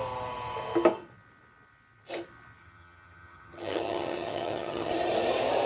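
RC Mack RD dump truck's small electric motor whining as the dump bed lowers, its pitch dropping, then stopping with a sharp click about a second in. From about four seconds in the truck's drive motor and gears whir steadily as it moves off.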